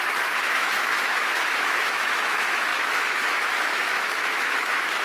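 A large seated audience applauding steadily: dense clapping that continues without a break.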